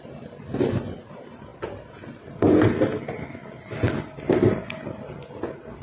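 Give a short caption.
Aari hook needle punching through fabric stretched taut on an embroidery frame while stitching on sequins: irregular short taps and soft thumps, about half a dozen.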